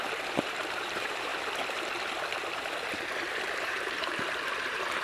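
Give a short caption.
Snowmelt water flowing in a steady, even rush.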